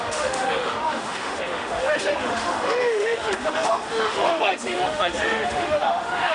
In the beach - Happy New Year!
- Trairi - Ceará, Brazil, 1 January 2013, 01:16